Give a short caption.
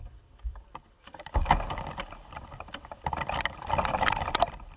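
A mass of honeybees shaken out onto the wooden top bars of a hive.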